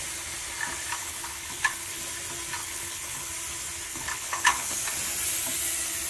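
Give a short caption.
Wilesco D20 model steam engine hissing steam, with irregular crackling pops and spits.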